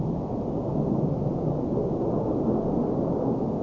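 Distant F-15C fighter jet flying low, a steady deep rumble from its twin turbofan engines.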